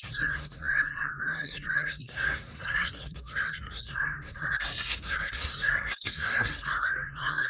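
A bird calling over and over in short, harsh calls, about two or three a second, with higher chirps in between, over a low steady hum.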